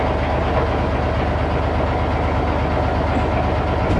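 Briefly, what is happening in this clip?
Diesel engine of a Hino ten-wheel dump truck idling steadily.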